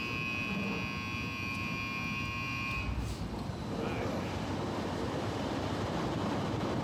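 Car wash tunnel's roll-up entrance door opening, with a steady high tone for about three seconds. After that comes a steady rushing noise with the low rumble of an SUV pulling up to the open door.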